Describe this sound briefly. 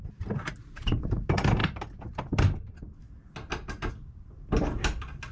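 Motorcycle engine revved in several rising and falling blips.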